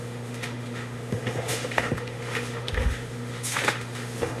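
Hands moving raw turkey pieces in a plastic colander: soft wet squishing and small scattered clicks, over a steady low hum.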